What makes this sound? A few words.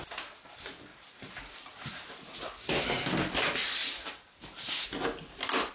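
dog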